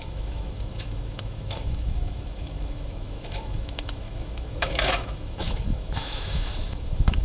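Light clicks and taps of metal tongs lifting roasted red pepper pieces off a charcoal grill grate onto a steel tray, over a low background of scattered charcoal crackles. A brief hiss sounds about five and a half seconds in.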